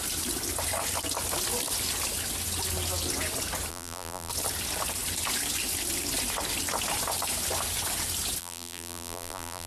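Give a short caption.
Water trickling and pouring off a water wheel, a steady run of water broken by frequent small splashes and drips.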